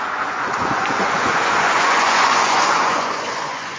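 Jet roar from the four turbofan engines of a Boeing 747-400ERF freighter at takeoff power as it climbs away. It swells for about three seconds, then fades.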